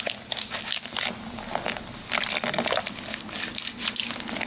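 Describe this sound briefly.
Hands squeezing and kneading dyed gym chalk soaked in water, with dense, irregular wet crackling and crunching as the chalk crumbles into paste.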